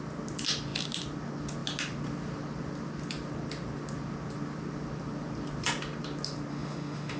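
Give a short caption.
Small sharp clicks and ticks of a flip phone's metal and plastic parts being handled and pried apart by hand, scattered irregularly with a few louder snaps, over a steady low hum.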